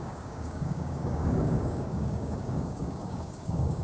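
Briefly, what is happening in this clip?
Thunderstorm.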